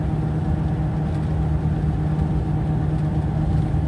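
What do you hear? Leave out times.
Steady engine and road noise heard inside a vehicle cruising at highway speed: a continuous low drone with a constant hum and tyre rumble.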